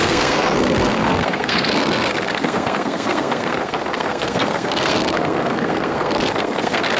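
Motorboat running at speed, its engine and the rush of water in the wake under heavy wind buffeting on the microphone.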